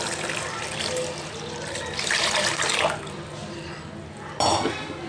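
Cornflour-and-water mixture being poured into hot sugar syrup in a pan, a liquid pour that is loudest about one and a half to two and a half seconds in. Near the end there is one sharp knock against the pan.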